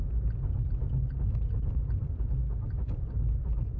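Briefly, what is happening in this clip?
Steady low rumble of a car driving at road speed, heard from inside the cabin: tyre and engine noise with a few faint ticks.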